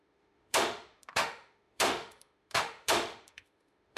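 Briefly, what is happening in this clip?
Shots from a 9mm pistol.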